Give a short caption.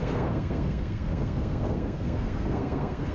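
Outdoor carnival ambience: wind buffeting the microphone with a heavy low rumble, background voices of people nearby, and a faint steady mechanical hum under it.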